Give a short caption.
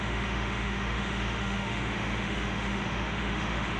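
John Deere 4066R compact tractor's diesel engine running steadily with a low throb.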